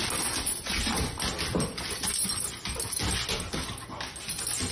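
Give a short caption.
Two dogs play-fighting: claws scrabbling and tapping irregularly on a hardwood floor, mixed with short dog play noises.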